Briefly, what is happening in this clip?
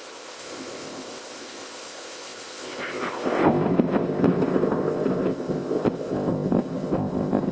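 Steady rain falling in a thunder shower.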